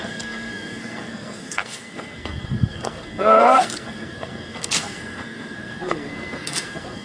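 Footsteps and rustling through dry grass with a few sharp snaps, and a short voice call about three and a half seconds in, the loudest sound. A faint steady high tone runs underneath.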